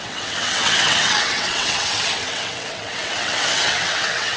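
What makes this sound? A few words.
slot car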